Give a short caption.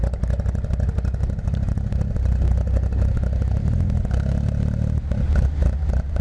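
Car engines and exhausts revving and pulling away one after another, with several rises and falls in revs.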